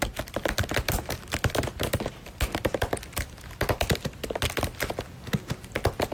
Sound effects > Objects / House appliances
Typing on a keyboard at a fast pace.
business, laptop, typing